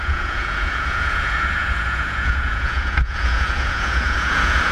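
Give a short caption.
Honda CBR motorcycle riding at speed on a highway, heard mostly as wind rushing and buffeting over the bike-mounted action camera's microphone.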